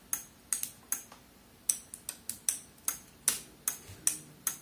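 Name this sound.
relay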